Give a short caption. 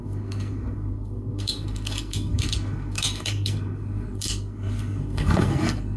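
Irregular plastic clicks, taps and rattles as Beyblade Burst tops and parts are handled and snapped together, over a steady low hum.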